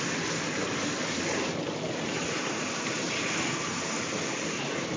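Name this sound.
shower sprayer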